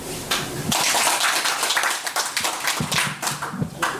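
A small group of people applauding, a scattered round of hand claps that starts about half a second in and keeps going.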